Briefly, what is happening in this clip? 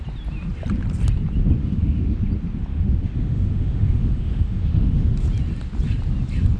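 Strong gusty wind buffeting the microphone: a heavy low rumble that swells and eases in gusts, with a few faint ticks above it.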